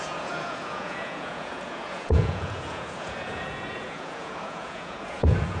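Two steel-tip darts striking a bristle dartboard with sharp thuds, one a little over two seconds in and the other near the end, over a low murmur of the hall.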